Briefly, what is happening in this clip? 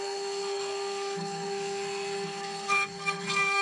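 CNC router spindle whining steadily as a small end mill carves a stamp design into a blue plastic block.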